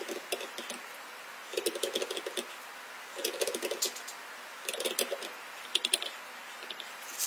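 Seal-carving knife cutting into a stone seal: a short burst of rapid crackling, chipping clicks with each stroke, about five strokes with pauses between them, the last ones lighter.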